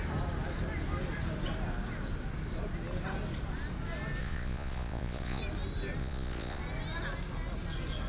板橋石雕公園, 板橋區, New Taipei City - in the Park
Children Playground, Footsteps